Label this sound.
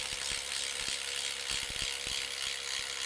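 impact driver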